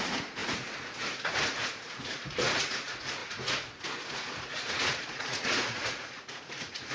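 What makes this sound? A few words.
plastic wrap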